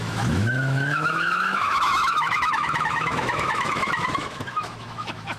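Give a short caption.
A stripped-down car drifting in circles on concrete.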